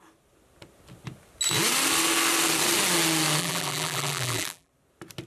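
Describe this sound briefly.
Power drill with a countersink bit chamfering screw holes in a laser-cut acrylic jig plate.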